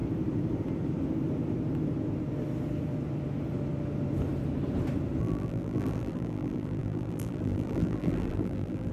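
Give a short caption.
City bus running, heard from inside the passenger cabin: a steady engine drone with road noise, its pitch rising and falling as the bus moves off and changes speed.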